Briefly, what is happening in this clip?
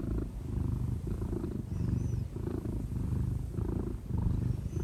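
Tabby cat purring softly while being stroked.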